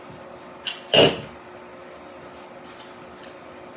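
A plastic hot glue gun set down on a hard table with one sharp clack a little after a second in, preceded by a faint click. Faint rustling of artificial greenery stems being pressed into place follows.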